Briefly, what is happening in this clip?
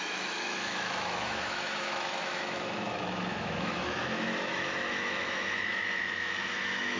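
Electric jigsaw cutting through a wooden board.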